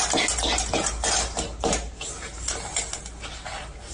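A fork's tines clicking and scraping against a stainless steel mixing bowl as egg is cut into a dry flour-and-sugar crumble. The light clicks come quick and irregular at first, then thin out through the second half.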